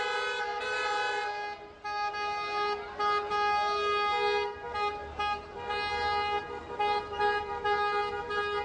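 Celebratory car horns honking from several passing cars. Horns of different pitch overlap in long and short blasts that keep starting and stopping.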